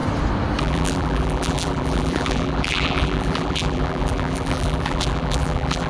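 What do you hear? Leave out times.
Tennis balls struck by rackets and bouncing on the court: scattered sharp knocks at irregular intervals.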